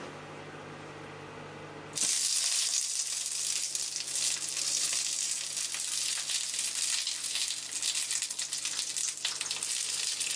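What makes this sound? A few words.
frying food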